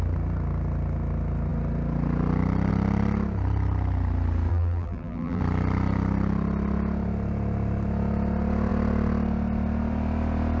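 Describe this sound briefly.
Honda Africa Twin CRF1100L's parallel-twin engine under a rider, its note climbing and dropping again and again as the throttle is opened and closed through a run of bends.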